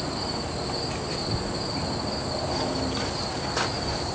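Insects trilling steadily at a high pitch in the background, with a couple of faint taps near the end.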